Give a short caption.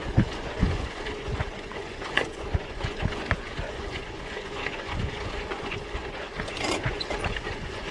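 Bicycle on 700x38c tyres riding over rough off-road ground: tyre rumble and wind noise on the microphone, with frequent clicks and rattles from the bike.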